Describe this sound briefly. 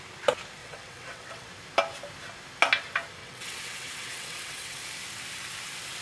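A few sharp utensil clicks.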